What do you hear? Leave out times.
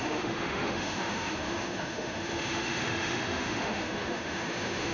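Loaded covered hopper cars of a grain train rolling past at close range, their steel wheels rumbling steadily on the rails, with thin high-pitched wheel squeals coming and going.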